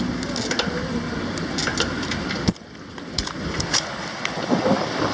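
Steady rushing noise of a penny-farthing being ridden along a street, with scattered sharp clicks and rattles. The loudest click comes about two and a half seconds in, after which the noise drops for a moment.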